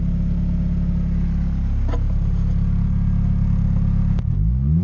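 Turbocharged Honda B18 four-cylinder in an Acura Integra idling steadily, then about four seconds in revving up quickly and holding against the two-step launch-control rev limiter, set at 5,000 rpm, with a choppy stutter. The anti-lag is set to 30 degrees of ignition retard.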